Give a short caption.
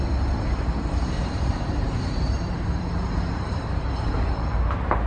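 A heavy vehicle rumbling past.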